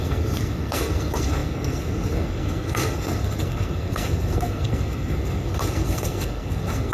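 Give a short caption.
A shuttlecock struck back and forth by badminton racquets during a doubles rally.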